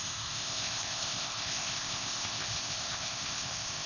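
Onion, tomato and ginger-garlic masala sizzling steadily in hot oil in a metal kadai, the spices just added on top.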